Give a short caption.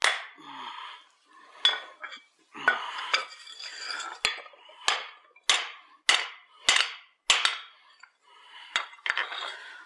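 Hand hammer striking hot steel on an anvil, driving a drift through the eye of a forged broad axe. The blows come in quick runs with short pauses, each with a bright metallic ring.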